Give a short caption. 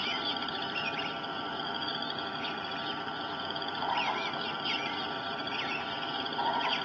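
Frog chorus trilling steadily.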